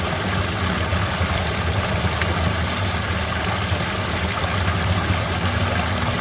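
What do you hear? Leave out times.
A woodland creek running over a shallow sandy bed.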